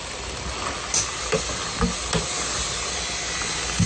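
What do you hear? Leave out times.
Wooden spatula stirring food in a nonstick frying pan, knocking and scraping against the pan in irregular clacks.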